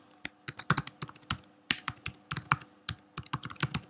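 Typing on a computer keyboard: an irregular run of quick key clicks, the loudest right at the start.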